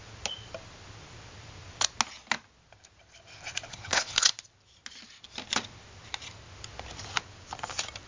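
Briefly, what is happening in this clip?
Clicks and plastic handling knocks as a Polaroid SX-70 Alpha 1 is loaded with a film pack.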